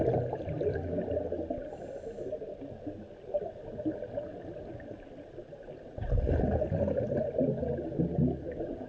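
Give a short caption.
A swimmer's breathing heard underwater through a camera housing.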